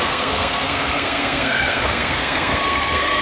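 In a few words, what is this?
stream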